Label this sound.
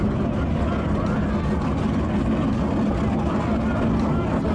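race car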